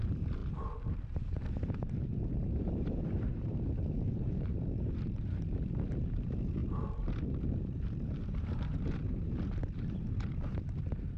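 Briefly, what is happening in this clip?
Wind rumbling on the microphone of a mountain bike being ridden fast, with the tyres and bike rattling over rough ground and scattered sharp knocks throughout.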